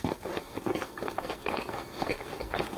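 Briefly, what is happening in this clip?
Close-miked chewing of a mouthful of fried cheese snack: crisp crunches with wet mouth sounds and scattered sharp clicks throughout.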